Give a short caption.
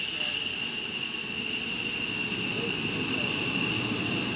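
McDonnell Douglas F-15 Eagle taxiing past at low power, its twin Pratt & Whitney F100 turbofans giving a steady high-pitched whine.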